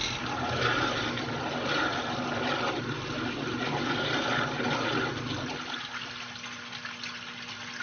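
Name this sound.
running water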